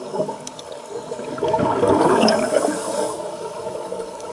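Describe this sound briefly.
Scuba diver breathing out through a regulator underwater.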